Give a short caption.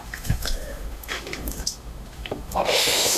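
Close-miked wet chewing and crunching with many quick mouth clicks.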